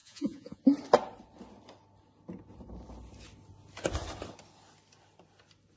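A few sharp taps on a plastic toy and a windowsill, the loudest about half a second in and another knock near the middle, with a short vocal sound just before the first taps.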